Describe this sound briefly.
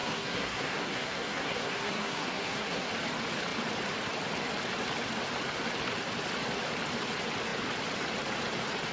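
Small stream of water splashing steadily over a low rocky cascade into a shallow pool, an even rushing hiss that does not change.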